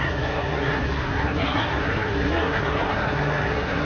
Veerweg, Bronkhorst, Netherlands - Kunstgemaal Aeroplane attacking Geese
Aeroplane, geese. Road and river traffic in distance
Zoom H1.